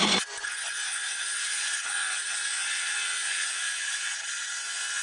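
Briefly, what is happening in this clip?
Wood lathe spinning a live oak bowl while a bowl gouge cuts into the hard wood.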